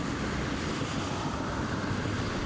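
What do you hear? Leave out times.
Tank cars of a freight train rolling past on the rails: a steady rumble of wheels on track that keeps an even level throughout.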